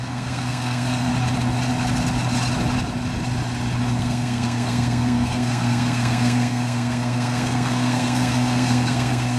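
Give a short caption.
Heavy engine running steadily at a constant speed, a low, even hum with no revving.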